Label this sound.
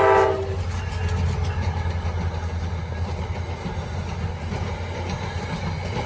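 train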